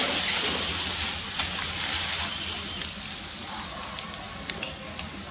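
Steady high-pitched outdoor hiss over a low hum, with a few faint clicks about three and a half to four and a half seconds in.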